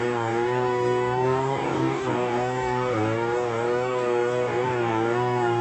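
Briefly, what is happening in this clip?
Stihl 070 two-stroke chainsaw cutting into a giant meranti trunk at full throttle.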